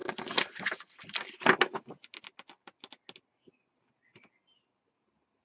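Glossy magazine pages being handled and turned: a quick run of rustling, crackling paper for about three seconds, thinning to a few light ticks.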